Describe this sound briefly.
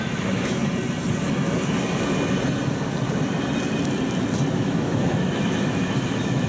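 Freight train hauled by an Sr1 electric locomotive approaching and passing a level crossing.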